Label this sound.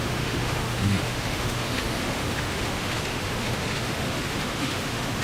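background noise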